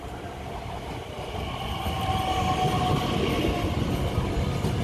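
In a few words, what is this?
electric train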